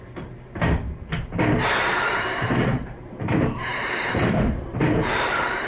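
Keikyu New 1000 series electric train standing at the platform before departure: a sharp clunk about half a second in, then several bursts of hissing air broken by knocks, sounds of the doors and air equipment.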